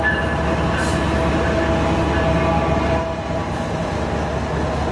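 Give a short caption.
A freight train passing.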